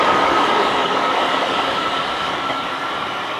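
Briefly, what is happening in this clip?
Electric multiple unit pulling away, its traction motor whine rising slowly in pitch over the rumble of wheels on rail.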